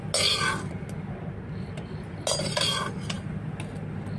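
Metal slotted spoon clanking against a metal kadhai and a steel plate while steamed dumplings are scooped out: three sharp metallic knocks with a short ring, one about a third of a second in and two close together about two and a half seconds in.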